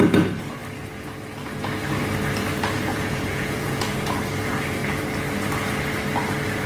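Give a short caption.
Chicken frying in a pan, sizzling steadily, as yogurt is spooned in.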